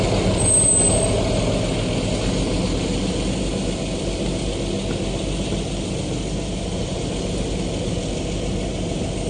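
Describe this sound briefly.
Steady low mechanical drone.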